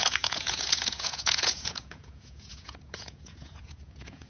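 Foil trading-card booster pack being torn open and crinkled in the hands, a dense crackling for about two seconds, then only a few faint rustles and clicks.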